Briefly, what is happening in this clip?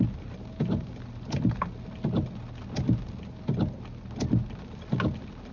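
Car windshield wipers sweeping back and forth in a quick, even rhythm, each stroke a short thump, over the car's steady low hum and heavy rain on the car, heard from inside the cabin.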